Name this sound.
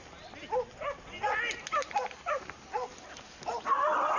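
dog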